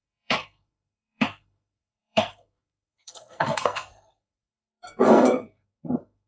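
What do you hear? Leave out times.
Kitchen knife chopping boiled potatoes on a wooden chopping board.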